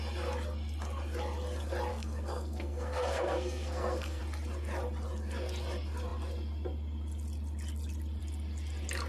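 Wooden spoon stirring a thickening butter-and-flour roux with chicken broth in a skillet: soft, faint wet sloshing and scraping, with a couple of slightly louder strokes about three seconds in, over a steady low hum.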